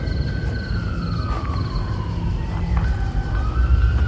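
A siren wailing, its pitch sliding slowly down and then back up, over a low rumble.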